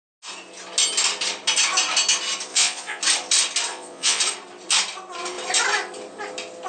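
Irregular metallic clanks and knocks, several a second, over a steady hum: construction workers handling steel scaffolding and props.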